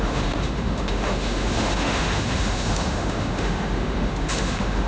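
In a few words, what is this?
skateboard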